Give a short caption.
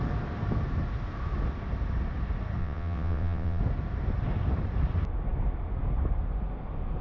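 Steady low wind rumble on the microphone of a camera riding along a road.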